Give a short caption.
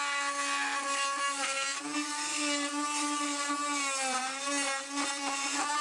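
Chicago Electric oscillating multi-tool with a carbide tile and masonry blade running continuously as it works at the mortar under an old floor tile. It gives a steady high buzz whose pitch dips and wavers as the blade is pressed in and loaded.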